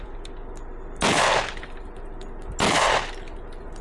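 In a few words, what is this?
pistol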